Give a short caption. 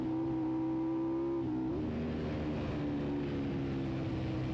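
Ducati Panigale V4 engine through an Akrapovic GP exhaust, heard from the saddle while riding.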